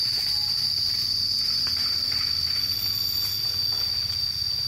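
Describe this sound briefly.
Steady high-pitched drone of an insect (cricket or cicada) singing without a break, with faint rustles and ticks from two cats wrestling on dry leaf litter.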